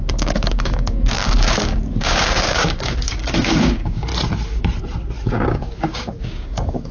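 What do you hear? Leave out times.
Clear plastic bags around model-kit sprue runners crinkling and rustling as they are handled.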